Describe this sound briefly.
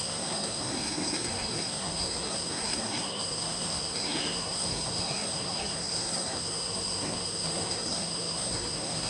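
Tropical rainforest insect chorus: a steady, unbroken high drone in two bands.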